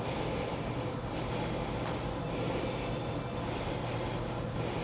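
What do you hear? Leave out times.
A woman's audible breathing through the nose, picked up close on a clip-on microphone while she holds a one-legged yoga balance.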